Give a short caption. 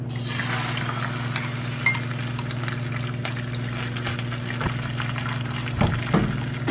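Beaten egg sizzling in a hot nonstick frying pan on a gas hob.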